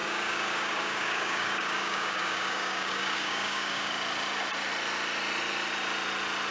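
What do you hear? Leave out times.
Farm tractor engine running steadily a few metres ahead while it tows a riding lawn mower by chain.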